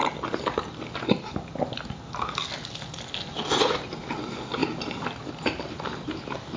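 Close-up eating sounds: a bone-in chicken wing being bitten, pulled from the bone and chewed, with quick, irregular wet mouth clicks and smacks.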